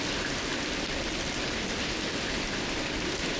Soundscapes > Nature
Autumnal medium rain. Tascam PortaX8 (A/B config) and Behringer C2 stereo bar